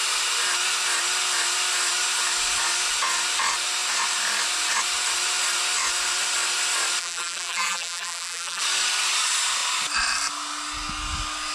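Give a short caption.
Handheld power carving tool running and being worked against wood, shaping a carved wooden crow. Its motor whines steadily over a hiss.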